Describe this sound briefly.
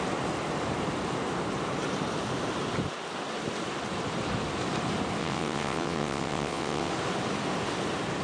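Mediterranean sea waves breaking and washing over a rocky shoreline: a steady, unbroken rush of surf and foam.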